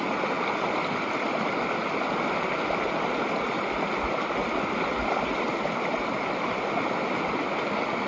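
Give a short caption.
Shallow snowmelt creek flowing over rocks: a steady, even rush of running water.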